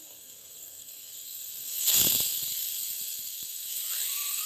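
Stovetop pressure cooker venting steam past its weight valve as it comes up to pressure. A hiss builds, with a sharp burst of steam about two seconds in. Near the end the whistle starts as a thin tone rising slowly in pitch.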